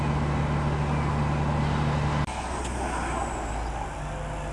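An engine running steadily with a low hum. About halfway through, the hum suddenly drops in level and changes tone.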